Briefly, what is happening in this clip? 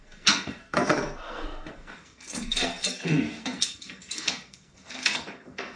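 Metal clinks and knocks of a Bowflex home gym's steel cable hardware being handled: a string of irregular sharp clacks, about a dozen, as the cable, its clips and its handle are worked.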